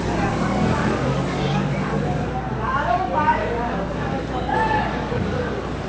Santiago de Cuba, walking down calle Gallo